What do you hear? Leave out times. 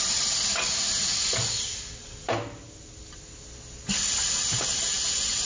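Pneumatic clamp of a Morgan Press injection molder cycling: compressed air hisses as the clamp moves.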